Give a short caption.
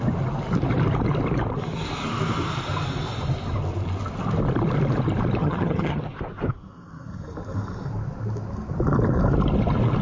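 Scuba diver breathing through a regulator underwater.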